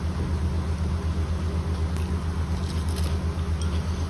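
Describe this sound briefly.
Electric fan's motor humming steadily, a low hum that pulses quickly. A few faint clicks sound over it.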